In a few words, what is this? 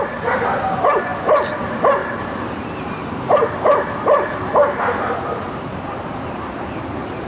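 dog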